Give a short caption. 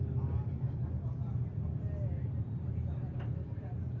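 Steady low rumble of a small boat under way on the harbour, its engine and wind on the microphone, with indistinct voices of people talking in the background.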